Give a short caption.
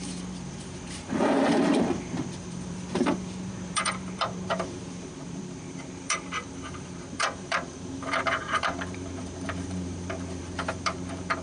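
Metal clicks and clinks of a combination wrench on the oil-pan drain plug as it is worked loose.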